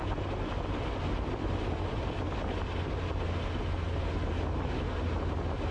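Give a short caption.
Turbo-converted Mazda MX-5's engine running over steady road rumble.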